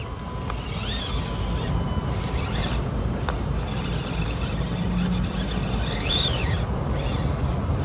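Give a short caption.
Axial SCX24 micro RC rock crawler driving over rocks.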